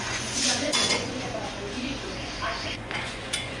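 Metal spatulas clinking and scraping on the steel cold plate of a rolled ice cream counter, with one sharp ringing clink about a second in and lighter clicks near the end.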